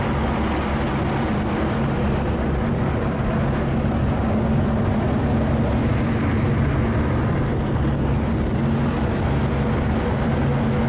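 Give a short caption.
Passenger ferry's engines running steadily while underway, a continuous low drone with the rush of wind and water over it.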